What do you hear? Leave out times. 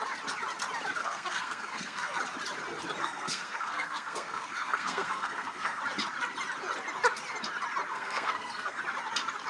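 A large flock of broiler chickens clucking all together in a dense, continuous chorus of overlapping calls.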